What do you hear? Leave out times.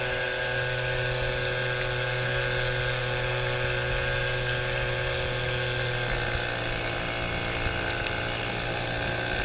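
Goped scooter's small motor running steadily under way.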